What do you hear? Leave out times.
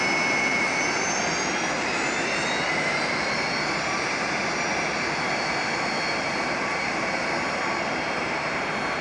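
Airbus A319 twin-jet airliner on landing approach.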